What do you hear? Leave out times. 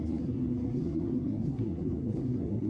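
Steady, loud jet airliner cabin noise in flight: the deep rumble of the engines and airflow heard from a window seat, even and unchanging.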